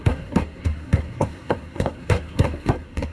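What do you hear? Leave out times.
Wooden pestle pounding roasted chilies, tomatoes and seeds in a bowl.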